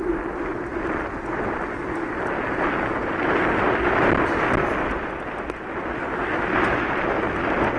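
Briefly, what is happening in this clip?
Wind rushing over the microphone of a moving bicycle.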